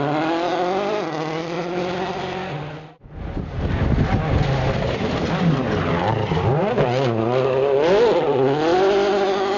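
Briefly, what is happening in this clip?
World Rally Cars, among them a Ford Focus RS WRC and Citroën C4 WRCs with 2.0-litre turbocharged four-cylinder engines, passing at speed on a gravel stage, the engine pitch rising and falling repeatedly through gear changes over tyre and gravel noise.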